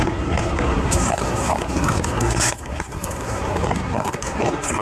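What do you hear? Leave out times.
Clear ice cubes being bitten and chewed close to the microphone: loud, irregular crunching with many sharp cracks as the ice breaks between the teeth.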